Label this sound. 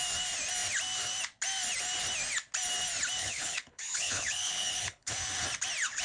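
power drill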